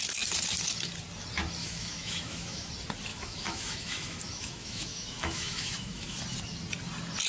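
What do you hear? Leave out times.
Hand squeegee wiping water off a wet car windshield in quick scraping strokes.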